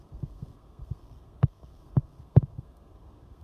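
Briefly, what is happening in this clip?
Irregular soft taps and knocks of a stylus on a tablet screen during handwriting.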